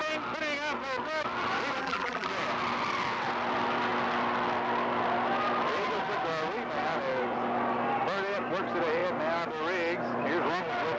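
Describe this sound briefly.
Basketball shoes squeaking repeatedly on a hardwood gym floor during play, over the steady noise of a large crowd of spectators talking and shouting.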